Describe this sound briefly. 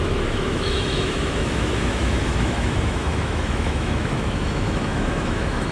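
Steady street traffic noise heard from a moving bicycle, with a low rumble of wind on the microphone throughout.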